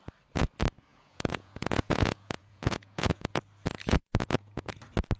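A run of irregular sharp clicks and scratchy ticks, several a second, over a faint low hum.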